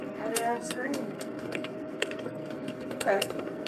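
Electric food dehydrator running with a steady hum, with scattered sharp clicks and a few brief voice-like sounds over it.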